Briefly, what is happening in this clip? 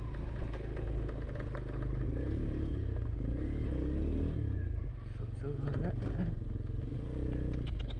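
Small motorcycle's engine running at low speed while being ridden.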